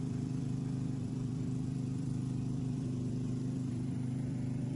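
A motor running steadily, a low, even hum that does not change in pitch or level.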